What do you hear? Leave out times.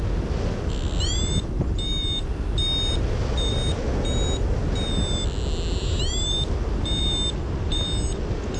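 Paragliding variometer beeping over heavy wind noise on the microphone.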